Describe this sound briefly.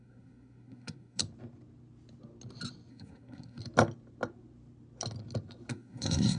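Die-cast toy cars being handled on a wooden tabletop: sharp clicks and knocks as they are picked up, turned over and set down.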